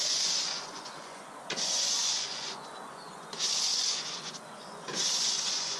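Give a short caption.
A window-cleaning strip washer scrubbed across door glass in four swishing strokes, each starting with a light tap.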